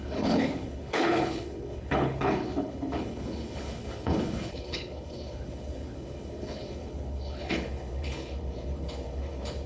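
Plastic knocks and clatters as the casing cover of an AEG single-point shower water heater is handled and taken off: about four sharp clunks in the first half, the sharpest about four seconds in, then a steady low hum.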